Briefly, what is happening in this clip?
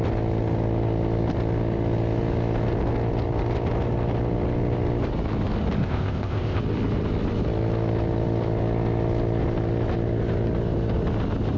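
Yamaha scooter engine running under way at cruising speed, with wind rushing over the microphone. Its pitch steps and glides to a new note several times as the throttle changes.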